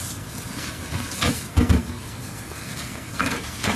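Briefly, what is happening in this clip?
Irregular clicks, knocks and scrapes of shell and metal inside a stainless steel pot: a live Dungeness crab's legs and claws and a pair of kitchen scissors knocking against the pot.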